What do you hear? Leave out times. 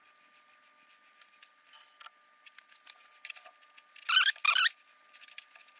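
Small parts being handled by hand during a model-jet fuel-system fit-out.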